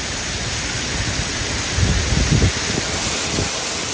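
Heavy rain and strong wind of a severe thunderstorm, a steady loud hiss, with a few low rumbles about two seconds in.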